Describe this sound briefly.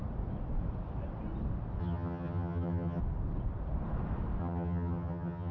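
Wind buffeting the microphone, a steady fluttering rumble, over outdoor ballfield ambience with faint distant voices.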